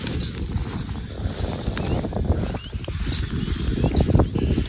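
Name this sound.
wind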